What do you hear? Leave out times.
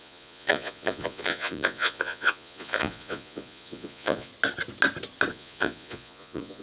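Chickens clucking.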